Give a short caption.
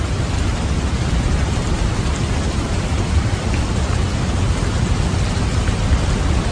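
Steady rain, an even hiss of many drops.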